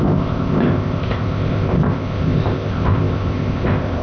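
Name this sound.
footsteps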